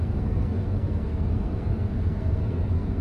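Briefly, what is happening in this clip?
A car driving slowly, heard from inside the cabin: a steady low rumble of engine and road noise with a faint constant hum.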